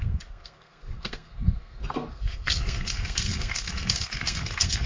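Soft knocks and rustles as a paper stencil is laid and pressed down on a board. About two and a half seconds in, an aerosol spray paint can starts spraying, a pulsing hiss that runs on as the paint is worked across the stencil.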